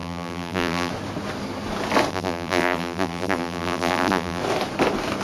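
Footsteps in stiff new Dr. Martens 1461 leather shoes on carpet: a string of soft, uneven scuffs and rustles, roughly one or two a second.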